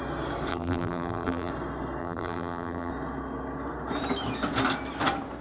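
Caterpillar excavator's diesel engine running steadily as the loaded boom swings over a dump truck. From about three and a half seconds in, a rattling clatter as the bucket tips soil and stones into the truck's steel bed.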